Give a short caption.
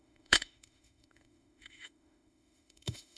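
Hard-hammer stone knapping.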